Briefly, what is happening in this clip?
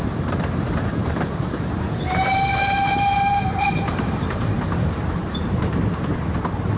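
A 15-inch-gauge steam train running steadily, heard from an open carriage, with a continuous rumble of the wheels on the rails.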